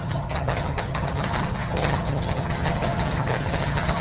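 Strong storm wind buffeting the microphone in a steady low rumble, with rain and hail striking in many small sharp ticks.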